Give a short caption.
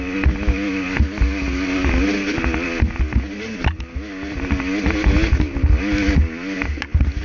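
Dirt bike engine revving up and down under load on a steep climb, with the bike jolting over bumps.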